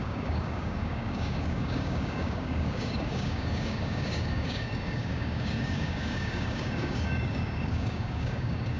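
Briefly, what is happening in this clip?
BNSF double-stack intermodal train's well cars rolling past: a steady rumble of steel wheels on rail, with faint clicks of wheels over rail joints and a thin, steady high ringing from the wheels and rail.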